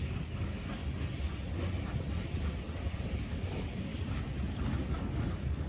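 Long mixed freight train passing through a grade crossing: a steady rumble of railcars and wheels rolling over the rails.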